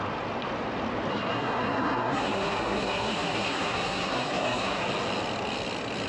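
Steady wind rushing over a bicycle-mounted camera's microphone while riding, mixed with road noise from traffic on the highway alongside. A brighter hiss comes in about two seconds in and cuts off near the end.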